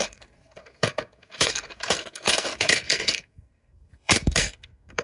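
Plastic toy telephone being smashed up: a run of sharp cracks and clatters of hard plastic, with a loud pair of knocks near the end.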